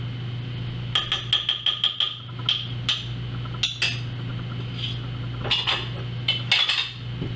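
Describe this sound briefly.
Hard taps and clinks of kitchenware against a mixing bowl.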